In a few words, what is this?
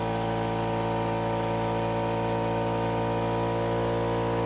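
generator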